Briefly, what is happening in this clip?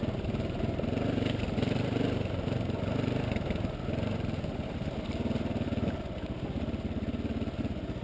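Dirt bike engine running at low speed on a rocky downhill trail.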